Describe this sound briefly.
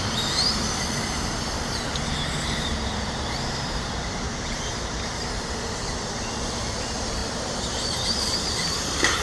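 Traxxas Slash 4x4 RC truck's brushless electric motor whining at a distance, with a few short rising whines as it speeds up, over a steady outdoor hiss.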